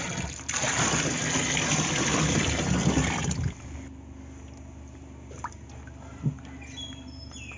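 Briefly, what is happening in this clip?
A thick stream of water pouring and splashing into shallow water in an old refrigerator box used as a fish breeding tank.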